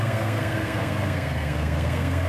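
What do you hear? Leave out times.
Diesel engine of a loaded Hino cargo truck labouring up a steep climb.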